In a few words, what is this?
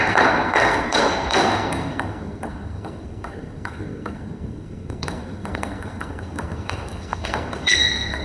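table tennis ball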